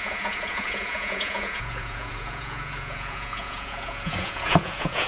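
Water running from a pump-fed outlet into a can, filling it. About one and a half seconds in, the sound shifts and a low hum comes in, and a few sharp knocks come near the end.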